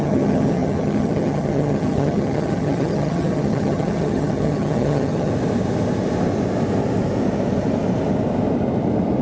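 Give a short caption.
Hot-air balloon's propane burner firing.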